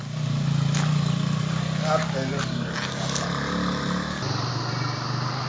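A small engine running steadily at low revs, a constant low hum, with faint voices in the background.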